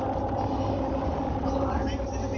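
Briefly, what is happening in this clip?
Steady road and engine rumble inside a moving car's cabin, with faint, brief voices now and then.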